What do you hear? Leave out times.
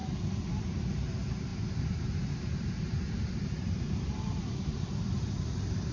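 Wind buffeting the microphone: a steady, uneven low rumble with no other clear sound over it.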